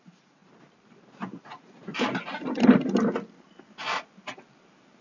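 Clicks and a rustling clatter from a computer mouse and keyboard in use, loudest from about two to three and a half seconds in, with two more short clicks near the end.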